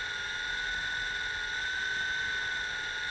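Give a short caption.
Honey Bee FP micro RC helicopter's electric motor and rotor, heard from its onboard camera, whining steadily in flight.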